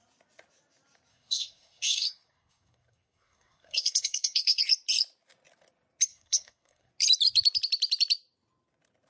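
Lovebirds chattering: two short shrill calls, then two bursts of rapid chirping, each a little over a second long, with a couple of single chirps between them.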